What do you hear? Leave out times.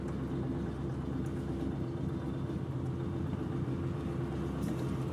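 Small motorboat's engine running.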